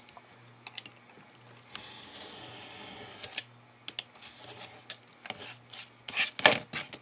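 A yellow snap-off craft knife trimming a thin strip of paper along a steel ruler: a quick run of clicks at the start, then the blade drawn through the paper as a steady scratchy hiss for about a second and a half, followed by a few light clicks and taps.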